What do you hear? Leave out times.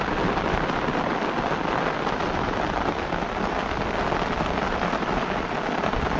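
Steady heavy rain falling, an even hiss.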